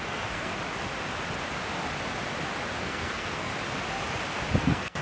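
Strong wind making a steady rushing hiss, with gusts buffeting the microphone about four seconds in.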